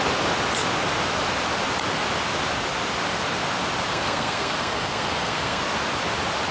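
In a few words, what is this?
stream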